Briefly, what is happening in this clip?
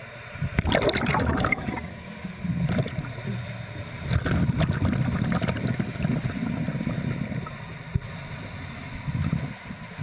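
A scuba diver breathing through a regulator.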